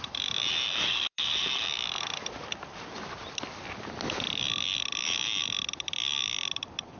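Fishing reel's drag ticking rapidly as a hooked barbel pulls line off against it, in two runs: one about half a second in and a longer one from about four and a half seconds in.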